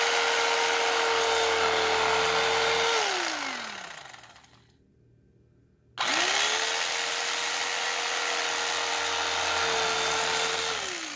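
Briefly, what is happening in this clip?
Electric carving knife running in bursts as it slices a loaf, a steady motor whine that drops in pitch each time it is switched off and starts up again a moment later.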